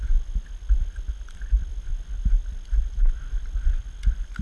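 Irregular muffled low thumps and rumble from a moving GoPro, its microphone knocked about as the wearer shifts in the snow, with a few sharp clicks in the second half.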